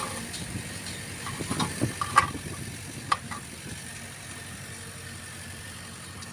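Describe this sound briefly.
Diesel engine of a backhoe loader running steadily.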